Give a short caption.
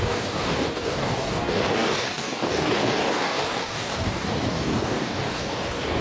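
Wind rushing over the microphone and a snowboard sliding and scraping through slushy spring snow on the move.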